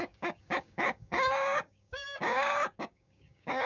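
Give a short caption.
Chickens in the coop calling: a run of short clucks and cackles, one after another, with a few sharp clicks between them.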